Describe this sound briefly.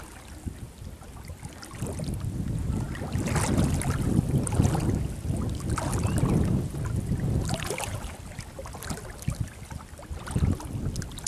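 Legs wading through shallow water, irregular sloshing and splashing with each step, with wind rumbling on the microphone.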